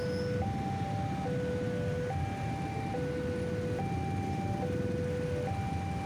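Railway level-crossing warning alarm sounding its two-tone signal, a low and a high note taking turns a little under a second each, warning of an approaching train. Underneath it, a crowd of waiting motorcycle engines idle.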